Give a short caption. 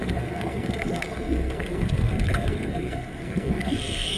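Scuba regulator breathing heard underwater.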